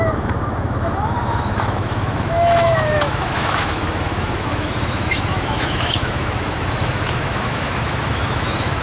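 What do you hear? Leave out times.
Birds calling in the trees.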